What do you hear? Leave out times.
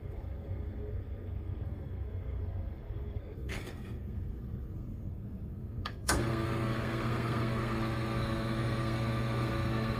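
Commercial espresso machine.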